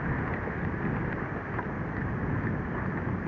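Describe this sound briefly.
Wind buffeting the microphone: a steady rushing noise with no let-up.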